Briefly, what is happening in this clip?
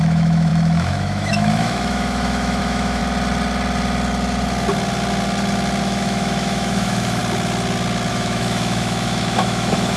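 IHI 35N3 mini excavator's diesel engine running while its hydraulics swing the boom, arm and bucket.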